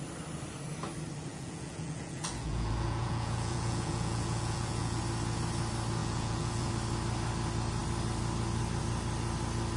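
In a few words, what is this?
air compressor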